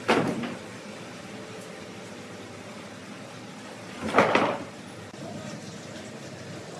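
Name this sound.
wooden slab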